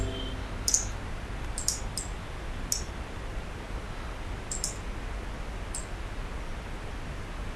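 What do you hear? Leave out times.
Computer mouse clicking: about two dozen short, sharp clicks at an uneven pace, some in quick pairs, over a faint low hum.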